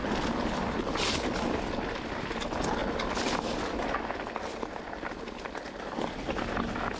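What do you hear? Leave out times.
Mountain bike riding down a rough dirt trail: tyres rolling over dirt and stones, with steady rattling and knocking from the bike over bumps.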